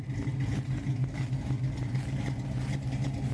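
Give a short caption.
1951 Chevrolet pickup truck's engine idling steadily, a constant low hum.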